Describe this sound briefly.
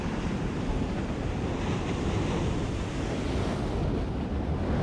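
Ocean surf breaking and washing over rocks in a continuous rushing wash, swelling louder a few times, with wind buffeting the microphone.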